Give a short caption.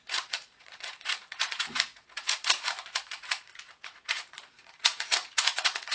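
A 3x3 Rubik's cube being turned fast one-handed in a speedsolve: rapid runs of plastic clicking and clacking, in bursts with short pauses between them.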